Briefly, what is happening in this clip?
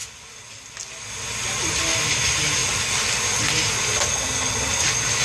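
Unpopped corn kernels being stirred with a wooden paddle in a hot cast-iron kettle corn kettle.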